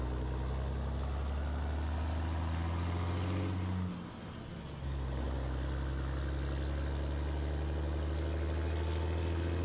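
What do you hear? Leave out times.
Peterbilt 362 cabover's Caterpillar 3406B diesel pulling a loaded trailer under power, heard from behind the cab.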